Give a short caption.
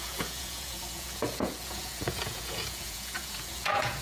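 Baby Virginia opossum chewing a piece of fruit close to the microphone.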